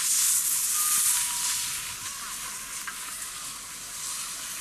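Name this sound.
snow sliding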